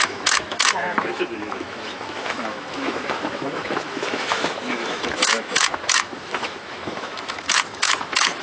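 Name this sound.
camera shutter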